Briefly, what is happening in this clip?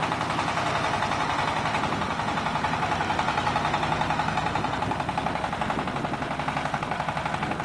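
Single-cylinder diesel engine of a crawler guardrail pile driver running steadily with a fast, even pulsing beat while the machine drives on its tracks.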